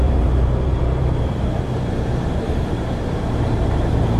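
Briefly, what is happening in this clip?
Tour coach driving, heard from inside the passenger cabin.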